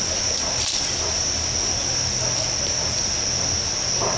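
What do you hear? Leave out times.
Steady high-pitched drone of insects chirring, with a few short rustles and taps.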